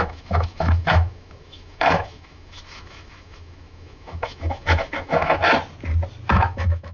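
Knife blade cutting through rolled dough and scraping on parchment paper: a quick series of short scraping strokes, about two or three a second. The strokes stop suddenly near the end.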